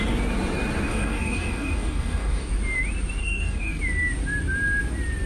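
A person whistling a slow tune in long held notes that step up and down, over a steady low background rumble, with a single knock right at the start.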